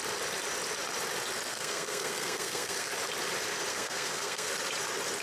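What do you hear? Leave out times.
Food frying in hot oil in a pan on a portable gas stove.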